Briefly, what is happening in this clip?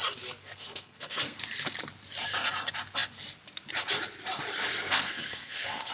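Writing on notebook paper: soft scratching in many short, irregular strokes.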